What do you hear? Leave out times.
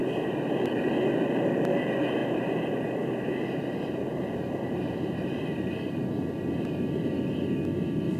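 Grumman F-14A's twin TF30 turbofan jet engines during a landing and rollout.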